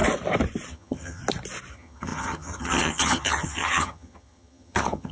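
Paper pages of a cross-stitch chart booklet rustling and scraping as a hand slides over and turns them, in short irregular rustles, with a brief pause and then one sharp rustle near the end.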